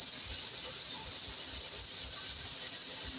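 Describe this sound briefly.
Steady, high-pitched insect chorus shrilling without a break.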